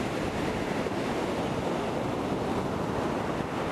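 Ocean waves breaking and washing up the shore in a steady rush, with wind buffeting the microphone.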